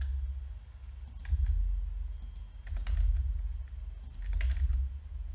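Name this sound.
computer keyboard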